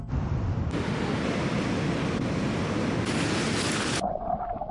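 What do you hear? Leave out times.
Surf and wind rushing on an action camera's microphone, a dense noise broken by several abrupt cuts.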